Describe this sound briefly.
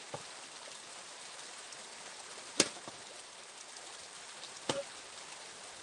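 Axe splitting firewood logs on a chopping block.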